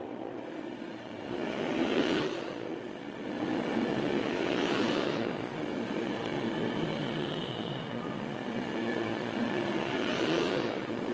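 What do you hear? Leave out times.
Class 390 Pendolino electric train passing along the platform.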